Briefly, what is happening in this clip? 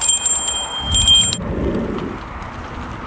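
Mountain bike rolling fast over a dirt trail.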